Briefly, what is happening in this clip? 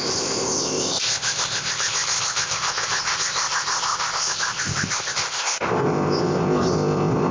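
Vacuum cleaner running with a steady rushing sound.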